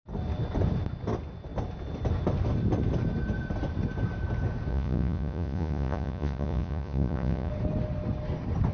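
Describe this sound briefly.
Steam train with passenger coaches running past at a distance: a steady rumble with scattered clicks, heavily mixed with wind buffeting the microphone.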